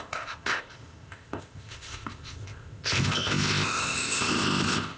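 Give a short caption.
Clinks of a socket and extension being fitted.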